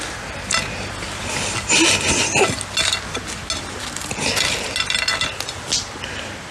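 Scattered light clicks and clinks of a plate being touched and nudged, with a denser cluster about two seconds in.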